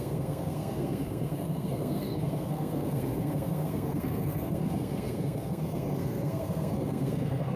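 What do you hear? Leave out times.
Two coupled E233 series 2000 electric multiple units passing close by without stopping.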